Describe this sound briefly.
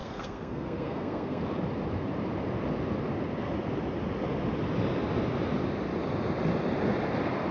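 Waves breaking and washing on the beach, with wind on the microphone.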